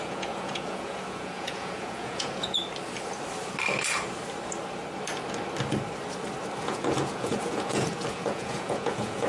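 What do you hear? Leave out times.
Screwdriver clicking and tapping on the metal brackets and parts of a pinball machine's kickout-hole assembly as a leaf switch is fitted: scattered small metallic clinks.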